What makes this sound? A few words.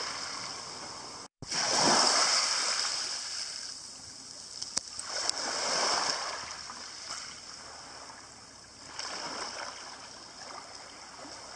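waves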